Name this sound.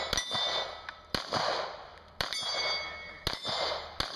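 pistol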